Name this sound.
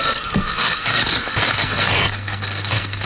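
sound design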